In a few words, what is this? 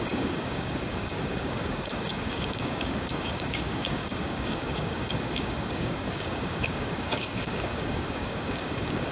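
ticking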